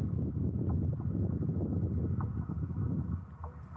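Wind buffeting the microphone in loud, uneven gusts that ease off about three seconds in. Under it comes the faint running noise of an approaching passenger train, with a few short clicks near the end.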